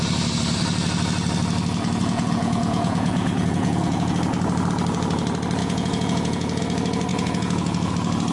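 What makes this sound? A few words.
generator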